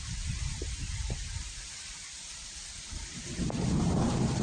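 Steady rain with a low rumble of thunder that swells louder about three and a half seconds in; a few sharp ticks of drops stand out.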